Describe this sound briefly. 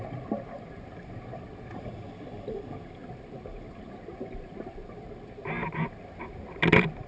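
Scuba regulator breathing heard underwater.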